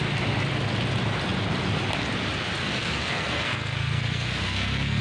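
Heavy rain pouring down steadily, an even hiss of downpour on the road and surroundings, with a low rumble underneath.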